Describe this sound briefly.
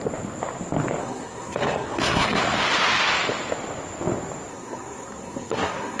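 Fireworks going off.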